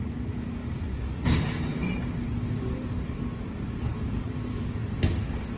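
Mack LEU Heil Multitask side-loader garbage truck running steadily. Two short sharp clanks stand out, one about a second in and another about four seconds later.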